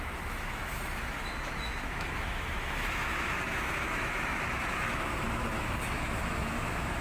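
Stationary Primajasa coach with a Tentrem Avante HDD body running at idle, a steady low rumble amid road traffic. A louder rushing hiss swells in about two and a half seconds in and lasts around four seconds.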